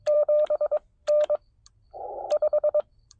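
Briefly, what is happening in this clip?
Morse code sidetone from a Xiegu X6100 transceiver.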